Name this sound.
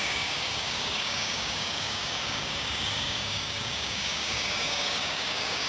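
steam locomotive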